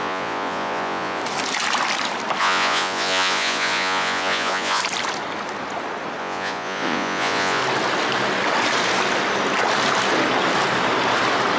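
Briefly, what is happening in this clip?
Shallow river water flowing steadily.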